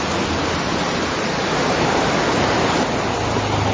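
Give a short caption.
Steady rush of running water from a shallow rocky river and a natural hot spring welling up into a stone pool on its bank.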